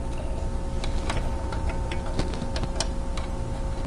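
Light, irregular metallic clicks and ticks of tools and small parts being handled while a Brother KE-430C bar-tacking sewing machine is taken apart, about ten over four seconds, over a steady hum.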